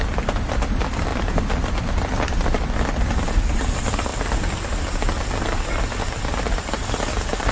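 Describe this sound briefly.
Heavy rain pattering steadily on the tent roof.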